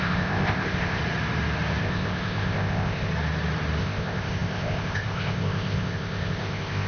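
Diesel engine of a standing passenger train idling: a steady low drone that does not change, with faint voices over it.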